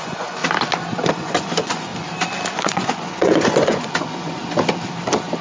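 Plastic-wrapped snack packs crinkling and clicking as they are handled and packed into a plastic storage bin: a run of irregular rustles and light knocks, busiest about three and a half seconds in.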